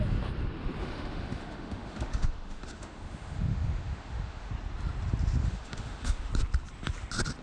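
Footsteps and handling noise from a hand-held camera carried down a trail: irregular low thumps with scattered short clicks and crunches.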